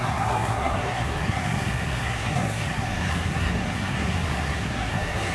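Kinki Sharyo SLRV light-rail train running at speed along the track, heard inside the passenger cabin as a steady low rumble.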